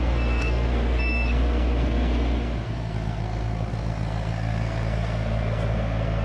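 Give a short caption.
Takeuchi TB325R mini excavator's diesel engine running while the machine tracks.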